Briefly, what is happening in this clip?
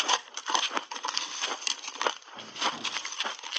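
Refrozen shaved ice coated in matcha powder being crunched between the teeth in big bites.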